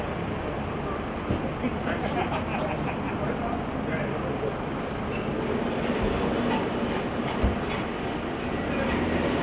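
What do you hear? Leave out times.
A car engine idling close by under a steady street noise, with indistinct voices of a crowd around it.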